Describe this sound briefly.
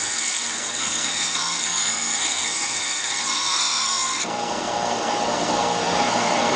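Skil benchtop belt-and-disc sander running while the side of a steel wood screw is ground against its sanding disc, throwing sparks as flats are cut across the threads to form a tap's cutting teeth. Continuous grinding over the motor's hum.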